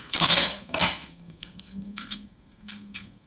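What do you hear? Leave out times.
Handling sounds from sewing a crocheted bootie with a plastic yarn needle: a string of short rustling scrapes as the yarn is drawn through the fabric and the piece is moved about.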